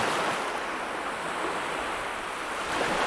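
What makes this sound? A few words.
sea waves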